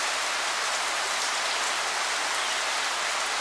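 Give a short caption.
Steady heavy rain falling, an even hiss with the odd separate drop ticking through it.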